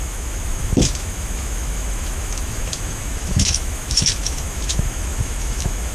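A cat playing with a dangling fabric strap: light, scattered clicks and knocks of the strap and its buckle being batted and dragged against the tripod and rug, with one louder knock about half a second in and a quick cluster of clicks around the middle.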